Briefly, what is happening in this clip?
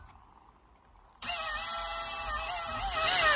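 Handheld drill boring a hinge-cup hole in plywood through a clamped jig. It runs in three bursts: two short ones.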